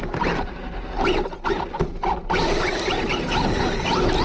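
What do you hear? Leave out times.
Traxxas Rustler 4x4's brushless motor and geartrain whining in rising and falling sweeps as the throttle is blipped, over tyre and road noise, picked up by a camera mounted on the car.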